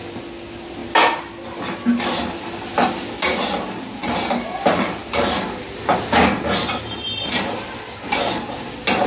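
A steel spoon stirring soya chunks frying in oil in a kadhai, scraping and knocking against the pan in irregular strokes about once a second, the loudest near a second in.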